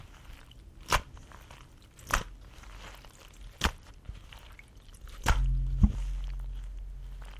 Sound effects > Objects / House appliances
Wet Rag in Bowl
Took a fully wet rag and slopped it around a bowl. Great sloppy sound for layering Recorded using an external Rode video shotgun mic on a Zoom H1essential recorder
rag, slimy, sloppy, slosh, squeezing, towel, wet, wringing